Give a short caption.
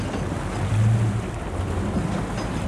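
Fishing boat's engine running steadily at low speed, with wind buffeting the microphone and water washing along the hull.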